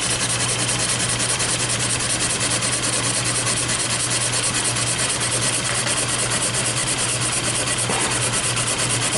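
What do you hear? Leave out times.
Caran d'Ache Full Blender pencil rubbing back and forth over wax coloured-pencil layers on paper in quick, even strokes, faint and scratchy-soft, blending the colour.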